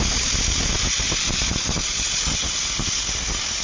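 Thick mutton curry simmering in an aluminium pot on a gas stove: a steady hiss with many small bubbling pops.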